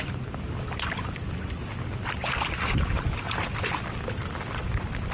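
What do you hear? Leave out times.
Pond water splashing in irregular bursts as hooked fish thrash at the surface on bamboo-pole lines, over a steady low wind rumble on the microphone.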